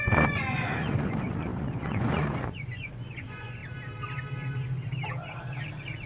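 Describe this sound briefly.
Young Brahma chickens clucking and calling on and off.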